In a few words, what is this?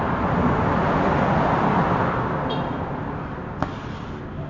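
traffic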